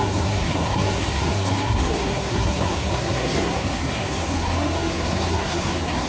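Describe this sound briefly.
Steady running and bubbling water of an aquarium.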